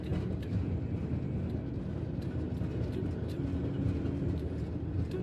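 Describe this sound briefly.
Gulmarg Gondola cabin running along its haul rope: a steady low rumble with a faint hum and scattered clicks and rattles.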